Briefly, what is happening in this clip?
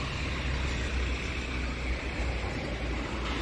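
Road traffic on a multi-lane carriageway: cars going by with steady tyre and engine noise.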